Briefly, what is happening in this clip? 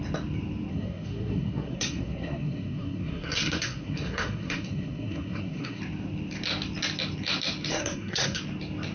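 A cat crunching dry kibble from a plastic feeder bowl: irregular sharp crunches and clicks, some single and some in quick clusters. A steady low hum runs underneath.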